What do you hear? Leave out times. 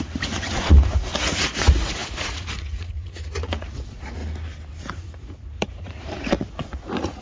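Nylon fabric rustling and crinkling as an air sleeping pad is pulled out of its stuff sack and unrolled.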